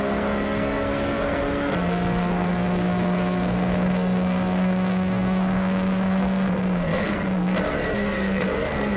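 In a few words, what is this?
race car engine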